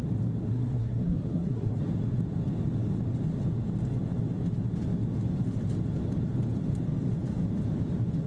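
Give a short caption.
Airbus A330 airliner cabin noise in flight: a steady low rumble of the engines and rushing air, unchanging throughout.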